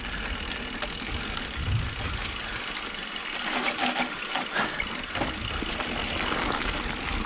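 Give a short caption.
E-mountain bike riding down a dry dirt trail: tyres running over dust and loose gravel, with scattered rattles and knocks from the bike over bumps.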